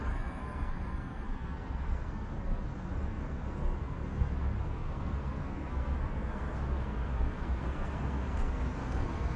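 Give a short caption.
City street traffic: a steady wash of road noise and engine hum, with several vehicles passing.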